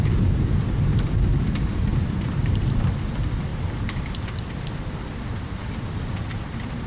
Moabit, Berlin, Germany - Moabit gets struck by lightning
Beside the lightning that struck this quartiers backyard while a thunderstorm passes Berlin, you hear the permanent rumbling sound of thunder from far away and rain noises with increasing volume
1 July 2012